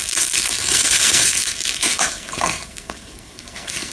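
Bubble wrap crinkling and crackling as books are pulled out of a packed cardboard box, with scattered sharp clicks. It is busiest in the first couple of seconds and dies down after about three seconds.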